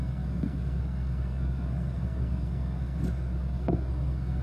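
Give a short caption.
Field sound of a soccer match: a steady low outdoor rumble.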